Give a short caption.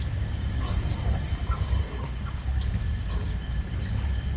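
A hen brooding her chicks, with faint scattered short calls from the chickens (brief chirps and high peeps) over a steady low rumble.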